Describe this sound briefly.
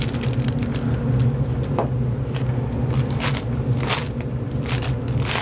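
Crinkle fabric inside a burlap stuffed dog toy crackling and rustling in quick, irregular crackles as stuffing is pushed into it by hand and with a wooden stick, over a low steady hum.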